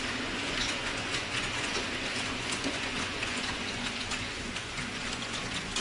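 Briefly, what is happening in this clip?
H0-scale model freight train rolling past, its wagon wheels clicking irregularly over the rail joints over a low steady hum.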